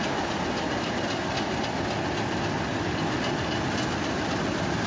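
Diesel locomotive running steadily on the line, a train passing with a faint, regular clicking of wheels over the rails.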